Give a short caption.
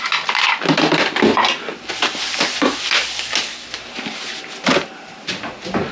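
Irregular knocks, clicks and rustling of things being handled and set down around a kitchen sink cabinet.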